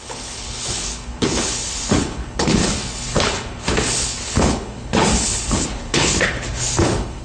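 Push broom sweeping a wooden floor in repeated strokes: a hiss of bristles with a knock roughly every half to three-quarters of a second, over a low steady hum.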